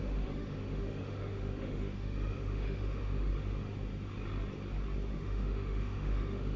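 Boat engine running steadily under way, a low even drone, with the wash of water and wind over it.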